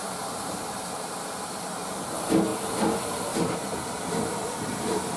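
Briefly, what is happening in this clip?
Steam locomotive off to one side hissing steadily.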